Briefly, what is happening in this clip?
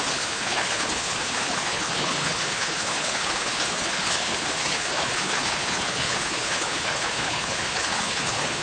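Steady rain falling.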